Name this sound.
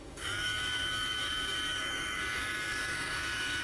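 hair trimmer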